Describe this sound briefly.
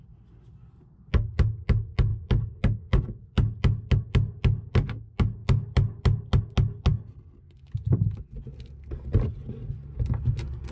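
Hand work on wooden panelling.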